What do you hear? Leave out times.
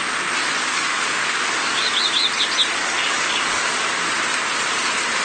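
Steel link chain clinking and rattling as it is handled on a wooden workbench, with sharp irregular clicks.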